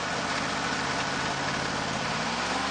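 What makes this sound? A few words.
truck engine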